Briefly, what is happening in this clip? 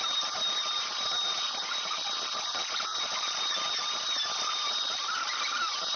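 CNC router spindle running with a steady high-pitched whine while the machine v-carves wood.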